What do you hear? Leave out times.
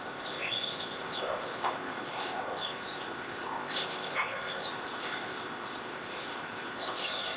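Small songbirds chirping and twittering in the background.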